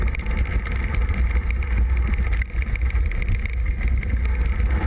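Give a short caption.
Heavy wind buffeting on the microphone of a camera mounted on a mountain bike riding fast downhill, over the rumble and rattle of the bike on a dirt trail.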